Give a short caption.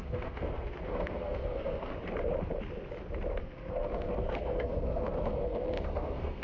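Wind buffeting an action camera's microphone while riding a mountain bike on a dirt trail, with frequent sharp knocks and rattles from the bike over bumps.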